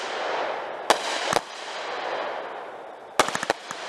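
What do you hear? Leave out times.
American Bad Asses 25-shot 500-gram firework cake firing.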